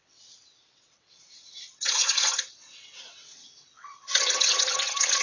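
Nitric acid poured from a plastic bottle into a plastic measuring jug holding metal scraps: a short pour about two seconds in, then a longer pour with a steady high note through it.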